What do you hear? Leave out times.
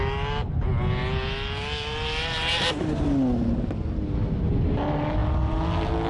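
Racing sports sedans at speed on a circuit, their engines rising and falling in pitch through gear changes and pass-bys.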